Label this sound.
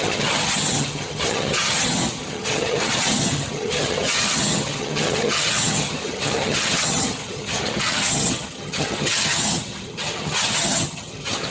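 packing machine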